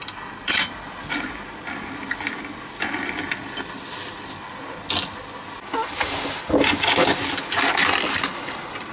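Small clicks and light knocks of a diecast toy car chassis and its wheels being handled and set down on a cutting mat. There is a sharp click about half a second in, another about four and a half seconds in, and a quick run of clicks and rattles near the end.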